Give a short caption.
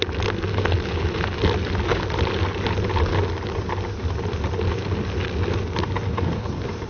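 Bicycle ridden fast over snowy forest trails: a constant rush of wind on the microphone and tyre noise, with frequent small clicks and rattles from the bike over the bumps.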